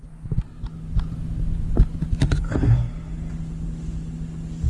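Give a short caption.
Handling noise on a handheld GoPro's microphone as it is moved about and set down: rubbing and rumbling, with several sharp knocks and clicks.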